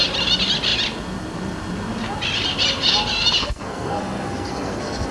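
Birds calling outdoors in short chattering bursts of rapid high notes, about a second each, with a brief dropout near the middle where the recording cuts.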